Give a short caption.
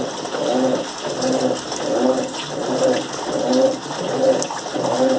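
Electrolux top-loading washing machine agitating a full tub of clothes in water.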